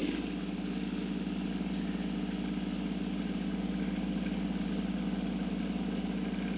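Frankford Arsenal vibratory case tumbler running with a steady electric hum, the cleaning media churning in its bowl under a clear lid.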